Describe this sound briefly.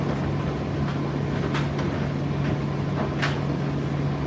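Indesit IDC8T3 condenser tumble dryer running: a steady motor hum with irregular light knocks and clicks from the load tumbling in the drum, a few of them louder.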